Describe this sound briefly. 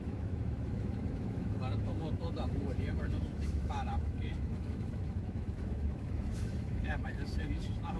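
Steady low drone of a truck's engine and road noise, heard from inside the cab while cruising on a highway.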